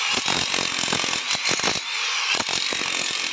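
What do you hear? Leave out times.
iBell DH10-78 electric demolition hammer chiselling into a plastered brick wall: a loud, rapid, continuous hammering of the chisel bit.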